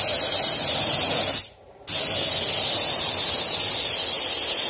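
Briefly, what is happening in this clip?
Top-load spray gun on a compressed-air line, run at about 60 to 90 PSI, hissing steadily as it sprays paint.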